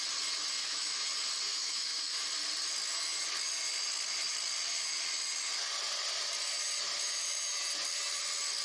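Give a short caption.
Angle grinder grinding an old high-carbon steel metalworking file clamped in a vise, shaping it into a knife blade: a loud, steady high-pitched grinding whine of disc on steel.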